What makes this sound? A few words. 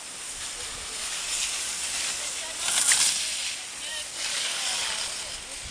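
skis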